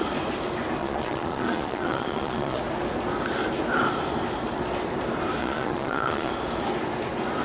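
Steady hiss of rain during a storm, with a few soft breaths through the nose close to the microphone.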